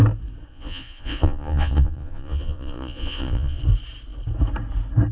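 Rustling and knocking of a moving player's gear against a body-worn camera, with footsteps, and a few sharp clicks about a second in.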